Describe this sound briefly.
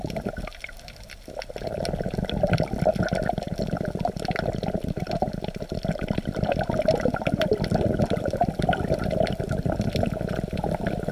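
Muffled underwater water noise heard from a camera held just under the sea surface: continuous sloshing and crackling as waves move the water and the camera.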